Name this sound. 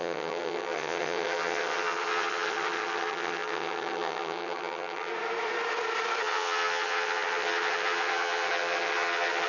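motorcycle engine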